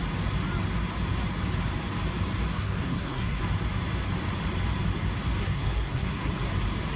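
Airliner turbofan engine heard from inside the cabin at low taxi power: a steady low rumble with a thin, even whine above it.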